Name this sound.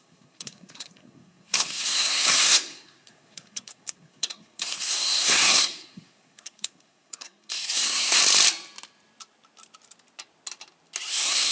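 impact wrench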